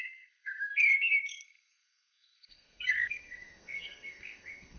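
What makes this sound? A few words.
songbird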